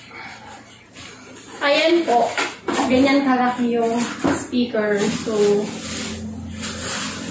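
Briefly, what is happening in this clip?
Cardboard box and plastic bubble wrap being handled as a boxed speaker is pulled out: scattered rustles, scrapes and knocks.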